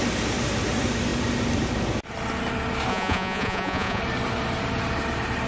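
Concrete mixer truck's diesel engine running steadily, with a steady hum. The sound breaks off sharply for an instant a little over one and a half seconds in and then carries on.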